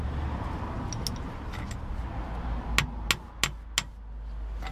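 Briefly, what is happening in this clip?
Sharp metallic clicks and clinks of a VW Golf MK4 rear brake caliper and its new pads being handled and worked back into place.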